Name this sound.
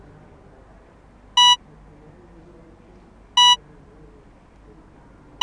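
heart monitor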